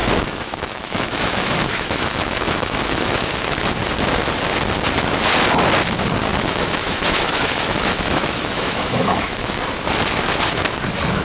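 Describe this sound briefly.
Two American bulldogs play-fighting on grass.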